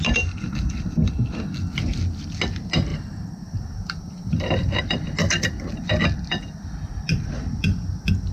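Steak knife sawing through a grilled ribeye, with irregular clicks and scrapes of the knife and fork against the plate.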